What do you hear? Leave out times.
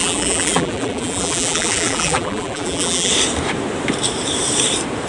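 Plastic comb drawn through long wet hair: a faint, scratchy rasp with each stroke, repeated stroke after stroke.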